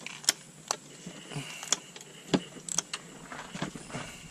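Scattered metal clicks and knocks of a 65 mm cap-type oil filter wrench being worked on the oil filter of a 2005 Yamaha R6 to loosen it, coming at uneven intervals.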